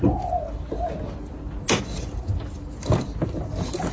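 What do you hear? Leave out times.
Side cutters snipping the excess ends off plastic cable ties.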